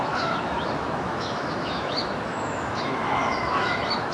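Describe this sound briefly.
Many small birds chirping and calling at once, a dawn chorus of short, quick notes, over a steady background hiss.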